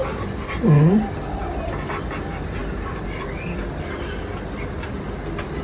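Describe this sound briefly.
Siberian husky vocalising briefly.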